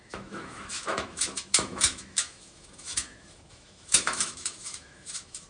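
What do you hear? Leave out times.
A white-bellied caique moving about under a cloth cover in its cage: irregular scratching, rustling and sharp clicks in clusters, with short quiet gaps between them.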